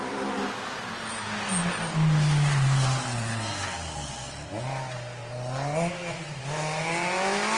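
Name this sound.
car engine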